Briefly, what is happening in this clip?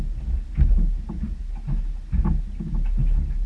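Choppy water slapping against the hull of a small fishing boat.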